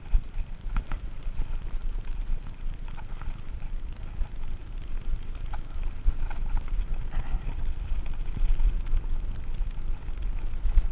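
Mountain bike rolling fast over a dirt fire road: a low, uneven rumble of tyres and wind on the microphone, with scattered clicks and rattles from the bike over bumps.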